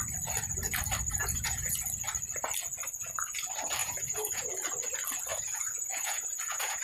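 Close-miked eating: wet chewing and lip smacking, with the soft squish and tearing of fingers breaking fried naan puri and scooping it through gravy.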